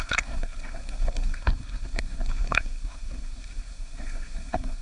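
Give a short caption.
Muffled underwater sound heard through a GoPro Hero 3's waterproof housing held in a creek: a steady low rumble of moving water, with scattered clicks and knocks and a few louder clusters of them.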